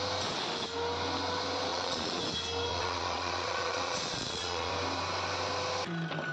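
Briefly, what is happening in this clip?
Table saw with its circular blade rising through a plywood bench top, running and cutting a stack of thin plywood strips into small blocks: a steady loud motor whine under the noise of the cut.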